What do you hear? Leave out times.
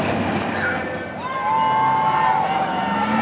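Pickup truck engines revving and accelerating hard as the trucks race down a dirt drag strip, with the engine pitch rising as they pull away.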